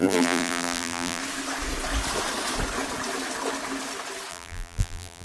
A toilet flush is activated and the water splashes.
splashing, toilet-flush, water